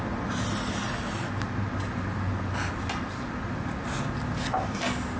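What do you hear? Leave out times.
Felt-tip marker drawing lines on a pad of graph paper: the tip rubs across the paper in several separate strokes.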